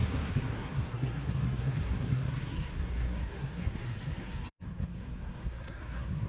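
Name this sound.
road traffic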